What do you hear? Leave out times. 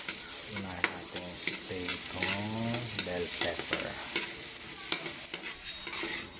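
Tomatoes sizzling as they sauté in melted butter in a steel wok, with a metal ladle scraping and clinking against the pan as they are stirred.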